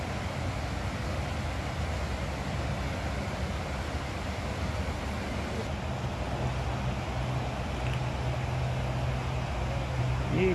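A pickup truck's engine running with a steady low hum as it drives slowly through shallow floodwater toward the microphone; a steadier low tone joins about six seconds in as it comes closer. A voice speaks briefly near the end.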